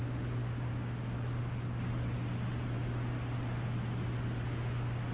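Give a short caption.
Piper Turbo Saratoga's turbocharged Lycoming six-cylinder engine and propeller running steadily in level flight: a constant low drone over an even rush of air.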